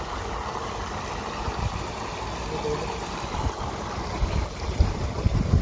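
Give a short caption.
Water flowing and trickling in a shallow rocky stream, a steady hiss.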